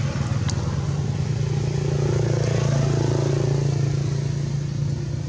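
A motor engine running steadily, a little louder around the middle.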